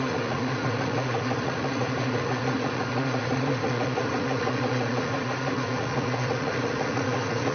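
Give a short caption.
Metal lathe running at a steady speed, its motor and gearing giving a constant hum, while the tool is fed into a part turning in the chuck.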